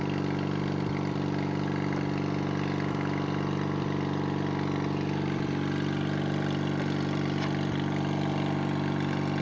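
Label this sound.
riding mower engine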